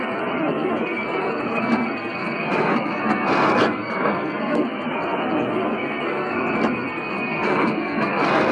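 Jet engine noise from a Tupolev Tu-22M3 bomber landing: a steady, dense rush with no clear tones.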